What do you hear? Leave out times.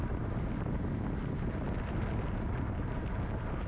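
Steady heavy wind rush on the microphone of a camera mounted on a road bike racing at about 26 to 29 mph.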